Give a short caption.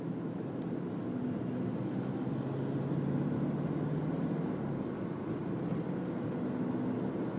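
A car driving, with engine and road noise heard from on board.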